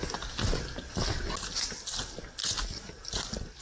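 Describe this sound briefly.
Footsteps of hikers walking along a forest trail, shoes crunching on dry fallen leaves and loose stones at a steady walking pace.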